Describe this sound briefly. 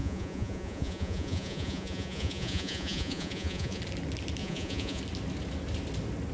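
A steady low mechanical drone, like a fan or machine running, throughout.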